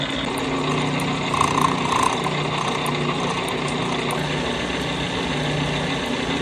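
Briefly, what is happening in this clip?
Brown & Sharpe No. 2 horizontal milling machine running, its 1-inch cutter on the horizontal arbor turning slowly (75 RPM) and taking a shallow cleanup cut across steel bar stock under power table feed.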